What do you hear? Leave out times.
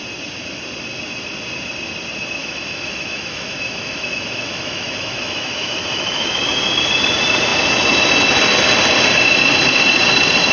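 A train of a pair of English Electric Class 20 diesel locomotives, LNER B1 steam locomotive 61306 Mayflower and coaches passing close by, its rumble swelling as the locomotives go past and easing as the coaches run away.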